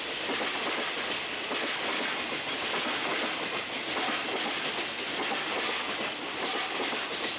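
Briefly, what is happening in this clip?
Freight train's container wagons rolling past, wheels clattering steadily over the rail joints.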